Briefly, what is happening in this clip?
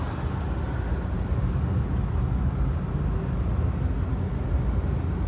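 Road noise inside a moving car: a steady low rumble of engine and tyres.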